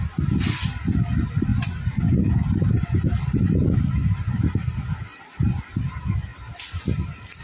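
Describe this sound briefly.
Irregular low thumps and handling noise from movement close to the phone's microphone.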